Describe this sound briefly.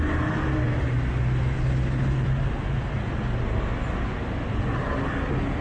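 City road traffic: a vehicle engine running steadily close by for most of the stretch.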